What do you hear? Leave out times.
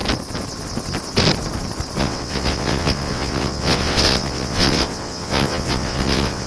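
Bell UH-1 "Huey" helicopter hovering overhead, its rotor downwash buffeting the microphone in irregular loud gusts over the engine and rotor noise, with a steady high whine throughout.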